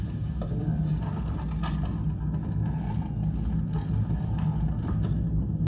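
Low, steady rumble with a few faint scrapes, from a projected film's soundtrack as heard in the room.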